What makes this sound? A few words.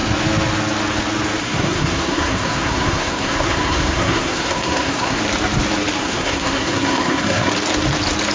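background noise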